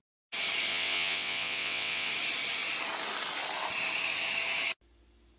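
Jetzt V10 PRO UV corded handheld dust-mite vacuum cleaner running: a loud, steady motor rush with a high whine. It starts abruptly about half a second in and cuts off abruptly about a second before the end, leaving a much quieter low hum.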